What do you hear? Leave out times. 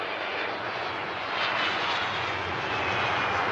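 Airbus A330-200 jet engines on approach and landing: a steady roar that grows louder as the airliner comes in.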